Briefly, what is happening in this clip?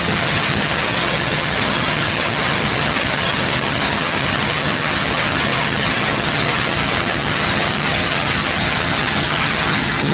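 High-pressure water jets from Tarbela Dam's outlets discharging into the air: a loud, steady rush of water and falling spray.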